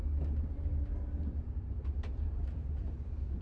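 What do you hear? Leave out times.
Setra S 416 UL business coach heard from inside the cabin while pulling away and turning: a steady low engine drone.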